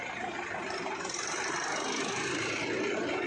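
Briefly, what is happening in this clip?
Engines of a procession of Trakstar tractors running as they drive slowly in convoy, mixed with street traffic noise.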